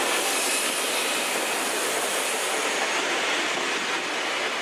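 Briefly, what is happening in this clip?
Two SNCF Z2-family electric multiple units at a station platform. The first runs past and fades.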